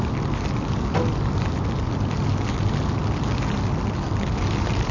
Contención Island Day 23 inner north - Walking to the sounds of Contención Island Day 23 Wednesday January 27th
The Poplars High Street Hawthorn Road Back High Street West Avenue Ivy Road
At the back of a car park
behind a church
one car
Unseen
a dunnock sings from undergrowth
Woodpigeons display on the rooftops
the male’s deep bow and tail lift
People walk along the street
looking ahead most don't see me
one man does he gives me a thumbs up